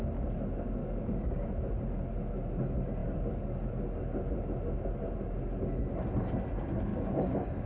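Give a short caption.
Tram running along city street track, heard from inside at the front: a steady rumble of wheels on rails and running gear.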